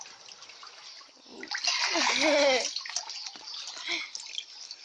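Pool water splashing and sloshing as a child swims and kicks close to the microphone. A person's voice calls out briefly about two seconds in, louder than the water.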